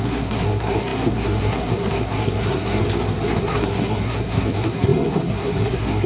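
Car engine running at a steady speed, with no revving.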